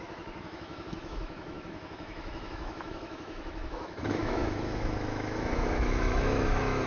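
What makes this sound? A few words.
motorcycle engine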